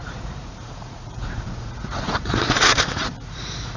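Low wind rumble on the microphone, then a close rustling scrape that builds over about a second and peaks near the end, as the camera is handled and moved.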